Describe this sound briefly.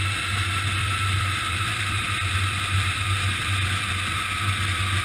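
Large four-engine jet on final approach with its landing gear down, heard from just under the fuselage.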